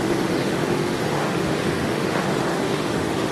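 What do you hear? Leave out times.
Steady low mechanical hum that holds one even pitch, with a few faint short sounds over it.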